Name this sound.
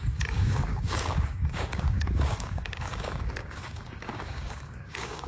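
footsteps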